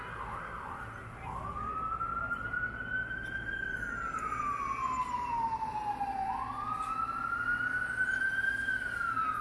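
Emergency vehicle siren in a slow wail, its pitch climbing quickly and then sliding slowly back down, about every five seconds. It starts about one and a half seconds in, over the steady rumble of street traffic.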